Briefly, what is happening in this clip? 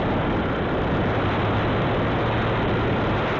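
Steady drone of the Wilga plane's engine and propeller, heard from a camera riding on the plane, mixed with loud wind rush over the microphone. The engine note holds nearly constant, with only slight shifts in pitch.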